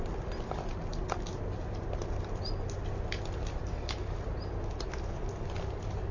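Steady low background rumble with many faint scattered ticks and a few short, faint bird chirps.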